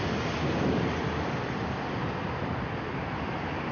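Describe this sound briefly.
Steady traffic noise with engine hum.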